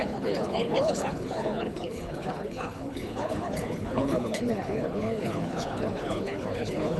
neoscenes: reception after funeral
reception at Hotel Saga after Helga's funeral, Rekjavik, Iceland, 03.July.2008